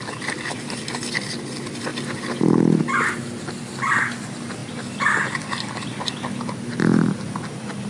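Patagonian maras (Patagonian cavies) sniffing and eating close to the microphone, with many small clicks. Two short low grunts come about two and a half and six and a half seconds in, and three short higher-pitched calls fall between them.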